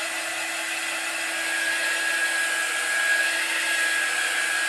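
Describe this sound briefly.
Handheld craft heat tool running steadily, its fan blowing hot air with an even hiss and a steady motor whine, drying freshly applied chalk paste on a stenciled sign.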